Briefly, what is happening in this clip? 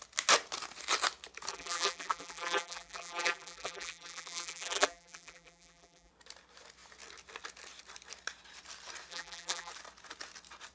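Plastic film wrapper of a Giant Caplico wafer cone being torn and peeled off by hand, crinkling and crackling in irregular bursts.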